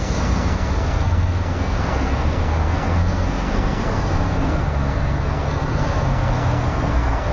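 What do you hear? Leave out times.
Steam locomotive 60163 Tornado, a three-cylinder Peppercorn A1 Pacific, passing close with its Pullman coaches.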